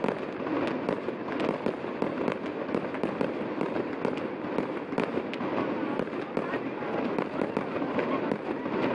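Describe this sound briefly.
Fireworks display.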